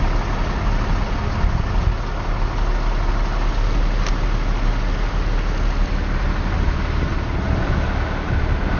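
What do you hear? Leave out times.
Rollback tow truck heard from inside its cab, driving along with a steady low engine drone and tyre and road noise, pulling an SUV on a wheel dolly.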